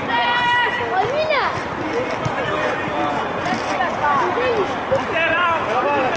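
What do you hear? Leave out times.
Young players and sideline spectators shouting and calling across a football pitch, high children's shouts rising and falling in quick bursts.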